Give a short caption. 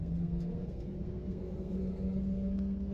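Diesel engine of a MAZ-105 articulated city bus, heard from inside the passenger cabin while the bus is under way: a steady drone whose pitch climbs slightly.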